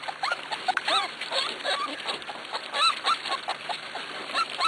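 Six-week-old Corgi puppies squeaking and whimpering: many short, high-pitched yips and whines scattered through, with a sharp click about a second in.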